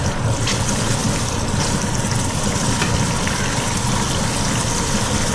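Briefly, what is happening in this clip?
Sliced onions sizzling steadily in hot oil in an aluminium pot as they soften and lose their rawness, with a low steady hum underneath.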